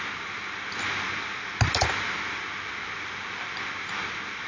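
A cluster of two or three sharp clicks from computer input (mouse buttons or keys) about two seconds in, with a fainter click or two around it, over a faint steady room hiss.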